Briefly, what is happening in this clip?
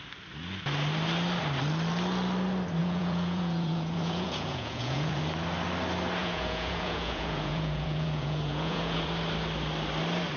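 1970 Dodge Challenger engine revved hard and let fall again and again, with its tyres spinning on gravel.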